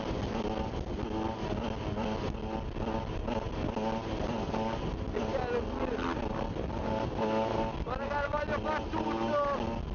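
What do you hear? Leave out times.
KTM 125 two-stroke motard engine revving hard while the bike is held up on its back wheel in wheelies. Its pitch climbs and drops again and again as the throttle is worked.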